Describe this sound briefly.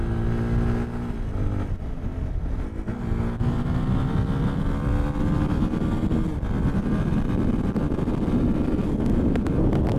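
Yamaha WR 125 X's single-cylinder 125 cc four-stroke engine under way, pulling up through the gears.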